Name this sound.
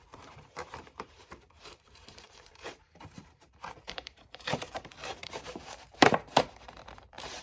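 toy packaging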